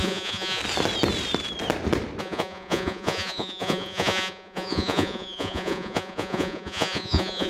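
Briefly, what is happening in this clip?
Fireworks going off in quick succession: a dense run of bangs and crackles, with repeated short falling whistles through the first two-thirds.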